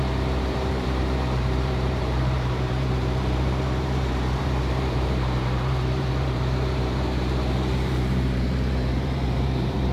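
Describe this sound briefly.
Light aircraft's engine and propeller drone heard inside the cabin in flight: a loud, steady hum.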